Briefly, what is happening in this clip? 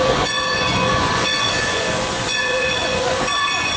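Standing 4-8-0 steam locomotive, N&W 475, hissing steam steadily and loudly, with a constant whine and irregular thumps from its running gear and equipment.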